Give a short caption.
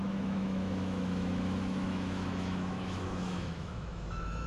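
Hitachi ZW310 wheel loader's diesel engine working, revving up and dropping back again several times as it loads.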